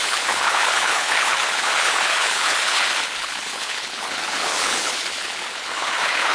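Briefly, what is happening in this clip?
Skis sliding and scraping over packed snow, a steady hiss that swells and fades with each turn, with wind rushing over the microphone of a skier filming on the move.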